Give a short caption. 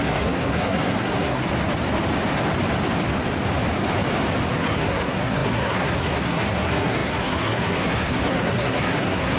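Iguazu Falls pouring.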